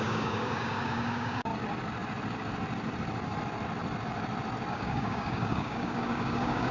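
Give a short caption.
Motor vehicle engines running steadily.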